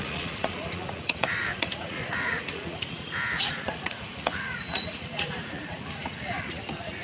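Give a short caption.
Heavy cleaver chopping fish flesh on a wooden stump block, sharp knocks at an uneven pace.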